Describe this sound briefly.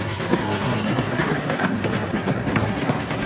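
Water churning and trickling steadily around a pedal boat under way, with a faint steady hum underneath.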